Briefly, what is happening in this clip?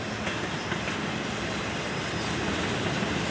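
Intermodal freight train of truck trailers on flatcars rolling past.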